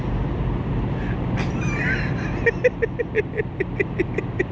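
A person laughing in a quick run of short 'ha' bursts that slowly fall in pitch, starting a little past halfway. Under it runs a steady low hum of idling vehicle engines.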